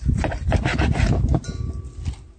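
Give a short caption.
A knife sawing through a lenok's scaly skin and backbone on a wooden cutting board.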